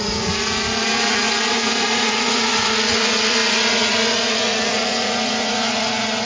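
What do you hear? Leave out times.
DJI Phantom quadcopter with E-MAX 2213 935KV brushless motors and DJI 1038 propellers.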